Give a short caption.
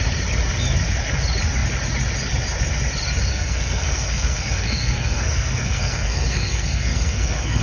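Rural outdoor ambience: a steady high insect drone, with scattered short bird chirps and a low rumble underneath.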